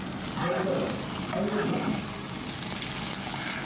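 An egg omelette sizzling and frying in hot oil in a pan, with a steady hiss. A metal spatula is worked in the pan and gives one sharp click just under one and a half seconds in.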